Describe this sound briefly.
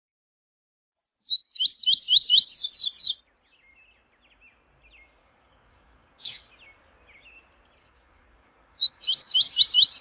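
Double-collared seedeater (coleiro) singing.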